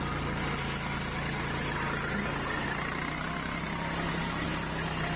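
Tractor diesel engine running steadily, with a slight rise in engine speed about halfway through.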